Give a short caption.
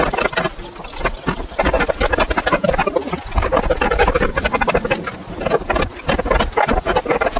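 Roof tiles clinking and knocking against one another as they are picked off stacks and laid on the battens: a dense, irregular clatter of short hard clicks.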